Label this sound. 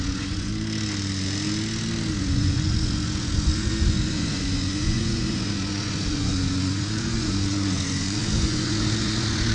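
engine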